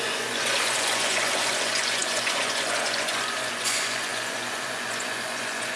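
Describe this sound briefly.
Dielectric fluid gushing into the work tank of a die-sinking EDM, splashing and foaming as the tank fills.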